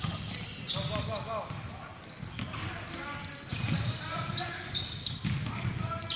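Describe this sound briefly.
Pickup basketball game on a hardwood gym floor: a ball bouncing over and over, with occasional short, high sneaker squeaks and players' and spectators' voices echoing in the hall.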